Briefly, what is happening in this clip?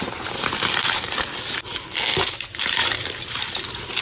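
Cornstarch being squeezed and kneaded by hand, the powder squeaking and crunching.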